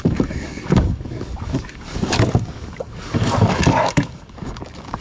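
Irregular knocks, thumps and rustling of gear being handled in a plastic fishing kayak, with a longer, louder rustling stretch about three seconds in.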